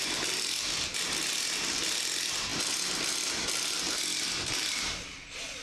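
Cordless impact wrench hammering lug nuts off a car wheel, running almost without a break apart from a brief pause about a second in. It falls quieter about five seconds in and stops near the end.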